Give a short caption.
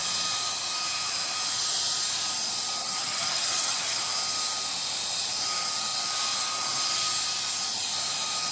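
Handheld hair dryer running steadily, blowing air onto the wet evaporator fins of a window air conditioner to dry them after washing.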